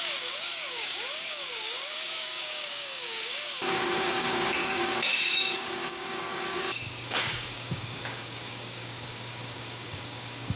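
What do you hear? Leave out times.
Workshop power-tool sounds in several short stretches.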